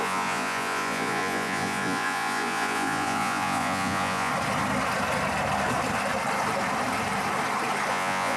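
Steady sound of running water.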